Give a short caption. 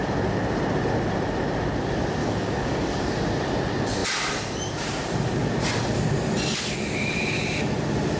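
Diesel locomotive engines running steadily as a diesel freight train pulls slowly into the station past a standing, idling locomotive.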